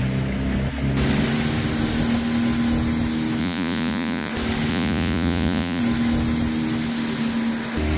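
Outboard motor of a small metal skiff running at a steady speed, a continuous drone, with water spray hissing off the hull from about half a second in.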